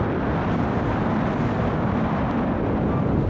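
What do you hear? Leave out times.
Wind rushing steadily over the microphone of a paraglider pilot's action camera in gliding flight, a loud, even, low rumble with no other sound standing out.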